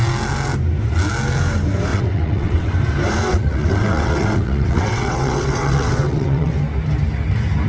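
Megalodon monster truck's supercharged V8 engine running loud and revving up and down several times as the truck drives across the dirt arena.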